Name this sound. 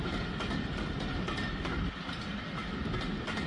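steam train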